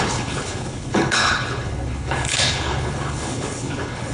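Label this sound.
books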